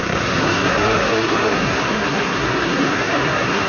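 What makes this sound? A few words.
crane truck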